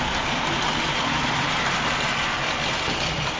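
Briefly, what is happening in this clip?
Model trains running round a layout: a steady rolling rumble of wheels and small motors on the track.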